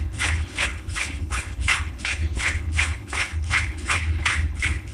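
Hand pepper mill grinding black peppercorns: a short grinding burst with each twist, about three a second, kept up steadily.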